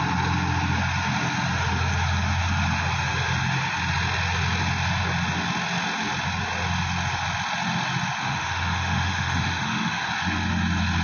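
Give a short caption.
Sonalika DI-50 RX tractor's diesel engine running steadily while driving a rotary tiller through dry soil.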